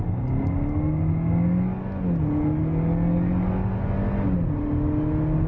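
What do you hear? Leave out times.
Car engine under full-throttle acceleration from a standstill, recorded inside the cabin.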